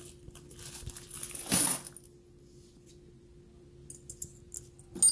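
A clear plastic bag full of coins crinkling and rustling as it is handled, loudest a little under two seconds in. A few light clicks come near the end.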